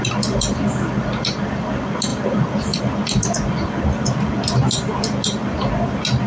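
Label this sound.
computer mouse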